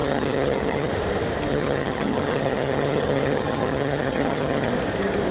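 Steady low harbour rumble with faint, broken distant voices from people along the wharf.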